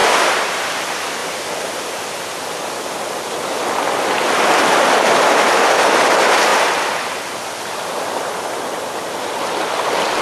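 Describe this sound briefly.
Ocean waves washing in.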